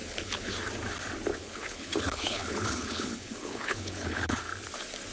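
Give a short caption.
Lions growling in low, rumbling pulses as they feed together at a warthog kill, with scattered crackling and tearing sounds of feeding.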